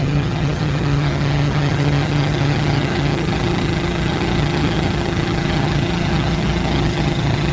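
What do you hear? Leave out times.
Honda HSS928 two-stage tracked snowblower's 270 cc single-cylinder engine running steadily under load while its auger and impeller churn and throw heavy wet snow, slush and ice without clogging.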